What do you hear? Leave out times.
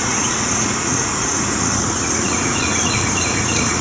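A steady chorus of insects, probably crickets and katydids, drones as one continuous high note.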